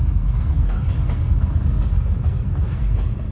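Slow-moving freight train: a steady low rumble of rolling railcars, with scattered clicks of wheels over the rail joints and a couple of brief faint high squeaks.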